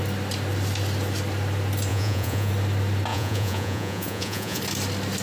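Steady low hum, with a few faint light clicks over it and one sharper click a little under three and a half seconds in.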